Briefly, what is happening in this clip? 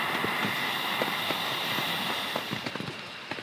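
Rain pattering on a camping tent shelter: a dense run of small drop ticks over a steady hiss, broken by a few louder knocks.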